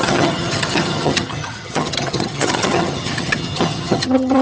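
Automatic ultrasonic ear-loop mask welding machine running: a fast, irregular clatter of clicks and knocks from its pneumatic cylinders and mechanism over a steady hiss.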